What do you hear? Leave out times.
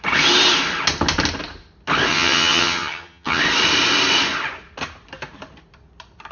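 Food processor with an S blade pulsing raw kale leaves.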